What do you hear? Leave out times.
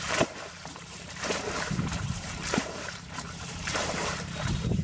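Bucket scooping muddy water from a shallow pond and pouring it out, bailing the pool: repeated irregular splashing and sloshing.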